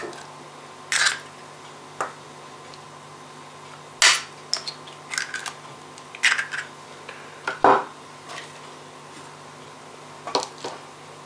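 Two chicken eggs cracked open with a knife blade over a plastic bowl: two sharp cracks about three and a half seconds apart, with lighter taps and shell crackling between.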